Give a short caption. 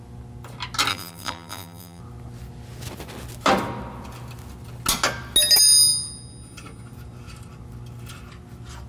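Steel wrench working nuts off studs on a truck frame.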